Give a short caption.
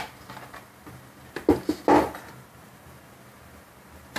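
Scattered light knocks and taps against quiet room tone.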